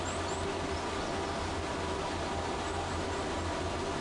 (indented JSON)
{
  "date": "2021-06-12 08:00:00",
  "description": "large upturned clay urn 大항아리...roadside",
  "latitude": "37.93",
  "longitude": "127.64",
  "altitude": "229",
  "timezone": "Asia/Seoul"
}